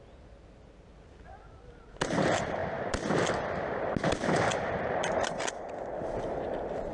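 Footsteps crunching through dry, frosted grass and leaves, starting about one and a half seconds in, with a quick run of about ten sharp clicks and knocks from the gear and shotgun being handled.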